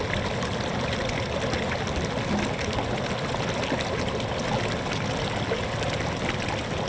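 Steady trickling, running water at a small rock-edged backyard pond.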